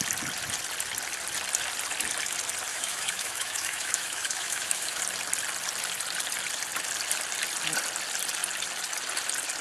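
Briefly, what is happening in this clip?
Garden pond water trickling and splashing steadily as a small fountain's stream falls onto the pond surface.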